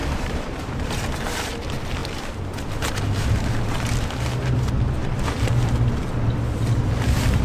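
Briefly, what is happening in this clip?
Thin plastic disposable rain poncho crinkling and rustling loudly as it is shaken out, lifted over the head and pulled on, in irregular crackly bursts.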